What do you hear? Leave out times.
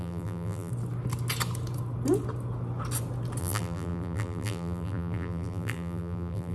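Close-miked eating of shrimp: chewing and crunching with scattered small clicks and snaps as the shells are peeled, over a steady low hum.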